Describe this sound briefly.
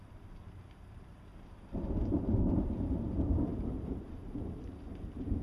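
Thunder.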